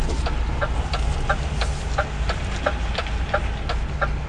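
DAF truck's diesel engine running at low revs, heard inside the cab, with a steady rhythmic ticking about three times a second.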